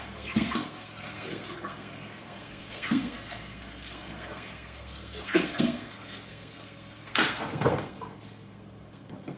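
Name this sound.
pouring water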